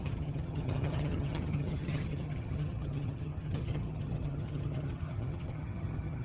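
Steady low rumble of a bus in motion, engine and road noise heard from inside the passenger cabin.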